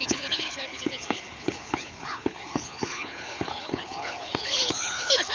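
Fireworks going off in a rapid, irregular string of sharp bangs and pops, about two or three a second, over a talking crowd.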